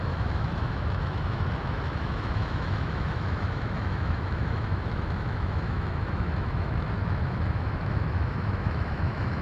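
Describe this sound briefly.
RS-25 liquid-hydrogen/liquid-oxygen rocket engine firing at steady thrust on a static test stand during a hot-fire test: a continuous, even rush of noise with a deep rumble underneath, holding steady without a break.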